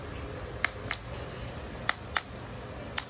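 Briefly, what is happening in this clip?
Farrier's driving hammer tapping nails through a steel horseshoe into a horse's hoof: six sharp taps in three pairs.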